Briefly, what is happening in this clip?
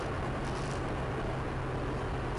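Inside a car: engine and road noise while driving.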